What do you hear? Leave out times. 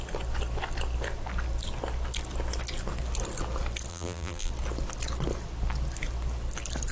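Close-miked mukbang eating sounds: a person chewing a spicy seafood stir-fry, with many irregular wet mouth clicks and crackles and a metal spoon clinking against a metal pan.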